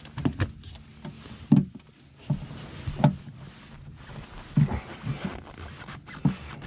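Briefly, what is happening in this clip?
Irregular hollow thumps and knocks against a fiberglass boat console as a freshly caught crappie is handled and put into a compartment in it, about seven sharp knocks spread through, over a faint low steady hum.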